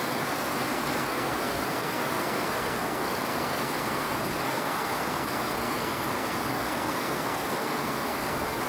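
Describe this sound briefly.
Rain falling steadily, a continuous even hiss.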